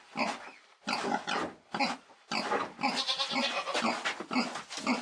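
Pigs in a farrowing pen calling in short, repeated grunts and squeals, several a second, with a denser run of calls in the middle.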